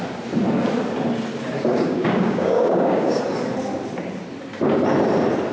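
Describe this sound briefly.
Indistinct voices with irregular thuds.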